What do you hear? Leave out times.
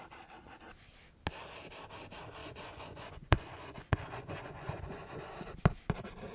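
Pen writing on paper on a clipboard, close to the microphone.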